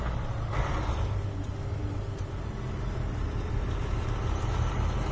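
Semi-truck diesel engine running with a steady low rumble, heard from inside the cab as the truck pulls through an intersection from a four-way stop, with a short hiss about half a second in.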